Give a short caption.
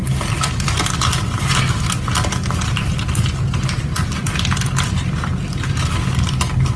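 Brown origami paper crinkling and rustling in quick, irregular small clicks as hands fold and press a heavily pleated model, over a low steady hum.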